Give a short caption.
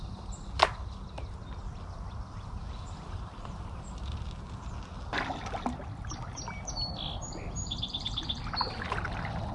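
Kayak paddle strokes sloshing and dripping in calm river water, with birds singing short rapid trills in the reeds.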